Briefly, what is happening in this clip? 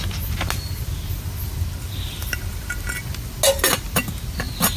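Sparse clinks and knocks of stainless steel camp cookware being handled and set down by a campfire: a lid, a cup and a kettle hung over the fire.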